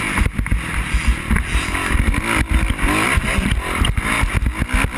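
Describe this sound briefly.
Dirt bike engine revving up and dropping back again and again as it is ridden hard around a motocross track, with constant wind buffeting and jolts on the microphone.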